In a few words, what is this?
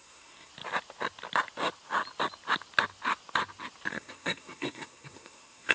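tin can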